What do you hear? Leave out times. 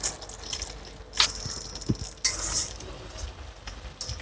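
Mostly near silence, with faint scattered clicks and soft wet drips as boiled spaghetti is lifted with tongs and dropped into a pan of tomato sauce.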